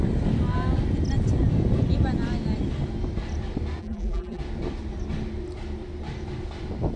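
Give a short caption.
Rumble and rattle of a ropeway cabin riding its haul cable out of the station, heard from inside the cabin, over a steady hum.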